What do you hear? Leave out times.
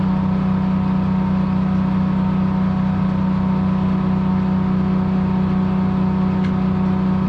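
Corley circle sawmill running at a steady drone, its power unit and spinning blade holding an even note throughout.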